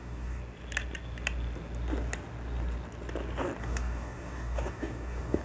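Scattered small clicks and rustles of items being handled and packed into a suitcase, over a steady low hum.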